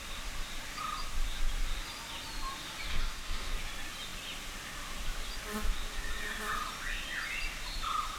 Forest Sounds Stereo
Short audio of forest sounds recorded from Nilgiri forests in the Western Ghats in India. Birds and general ambience. A fly buzzes close to the mic once.
ambiance, ambience, ambient, bird, birds, birdsong, field-recording, forest, india, morning, nature, nilgiris, spring, western-ghats